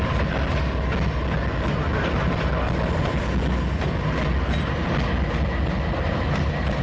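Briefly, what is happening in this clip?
Norfolk Southern diesel-electric locomotives rolling slowly past at close range: their engines run with a steady low rumble while the wheels click over rail joints and switch points.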